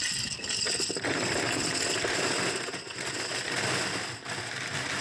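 A large bundle of wooden pencils pouring into a tall metal box, a dense continuous clatter of many small knocks as they tumble down inside it.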